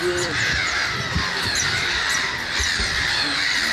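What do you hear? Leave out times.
A grey-headed gull colony calling.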